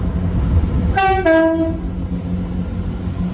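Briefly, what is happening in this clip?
Diesel train approaching.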